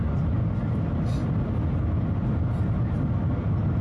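Cabin noise of the Shanghai Transrapid maglev train cruising at about 430 km/h: a steady, loud low rumble with no change in level.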